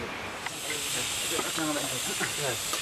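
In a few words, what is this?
propane stove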